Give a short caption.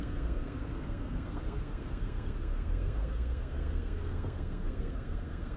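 City street traffic: a steady engine rumble.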